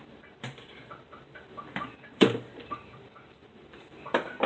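Plastic knocks and clacks from a Ninja blender being taken apart after blending: the motor head is lifted off the jar and set down. There is one sharp knock about halfway through and two more close together near the end, with no motor running.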